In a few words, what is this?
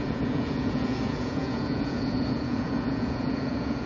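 train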